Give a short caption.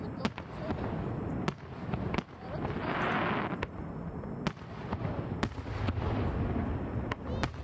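Aerial fireworks shells bursting in an irregular run of sharp bangs, with a continuous rumble between them.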